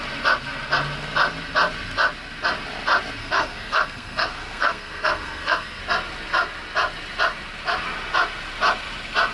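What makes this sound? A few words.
model locomotive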